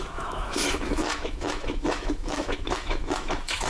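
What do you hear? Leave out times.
Close-miked biting and chewing of a spicy shrimp roll topped with chili, peanuts and sesame, with wet smacking mouth sounds all through.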